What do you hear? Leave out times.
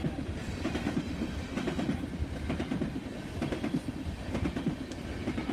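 Empty steel coal hopper cars rolling past in a steady rumble, their wheels clacking over the rail joints without a break.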